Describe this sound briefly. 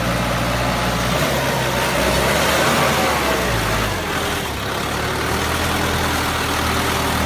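Tümosan 8085 tractor's turbocharged diesel engine running steadily as it drives through mud.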